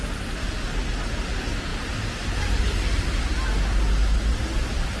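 Rainy city street ambience: a steady hiss of rain and traffic on wet road. A low rumble swells from about halfway through, then eases near the end.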